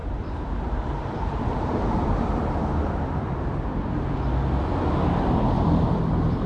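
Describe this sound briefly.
City street traffic.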